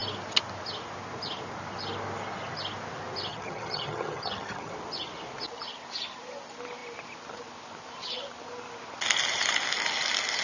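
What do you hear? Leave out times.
Wood burning in a homemade tin-can stove.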